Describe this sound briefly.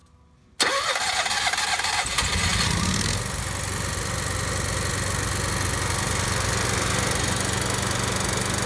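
Cummins Onan QG 6500 propane RV generator being started with its electric starter.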